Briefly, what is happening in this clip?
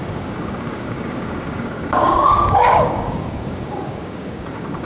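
A few short, pitched animal calls over a steady outdoor hiss.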